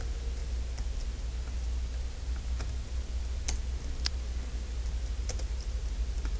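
Computer keyboard being typed on at an unhurried pace, a scattering of separate key clicks over a steady low hum.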